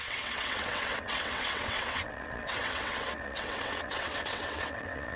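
Airbrush spraying paint in a steady hiss that breaks off briefly about five times, with a low hum underneath.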